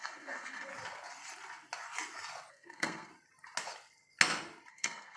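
Metal spatula scraping and clinking against a steel kadhai while stirring mango purée frying in ghee, over a soft sizzle. Four sharp clinks come in the second half, the loudest about four and a half seconds in.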